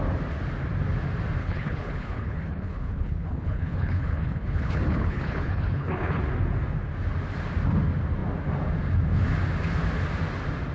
Strong Winds inside house 02
Another clip of strong winds outside while staying indoors. Recorded with my iPhone 11.
desert, interior, blow, sound, gusts, outdoor, cold, wind, house, storm, chilly, blowing, inside, winter, weather, windy, blizzard, strong, whistle, howling, rattle